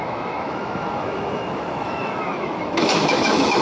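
Single electric outrunner motor and propeller of an F3A aerobatic model plane whining faintly at low throttle on landing approach, the pitch sagging slightly. About three seconds in, a sudden louder clatter and rattle as the landing gear touches down and rolls on the asphalt runway.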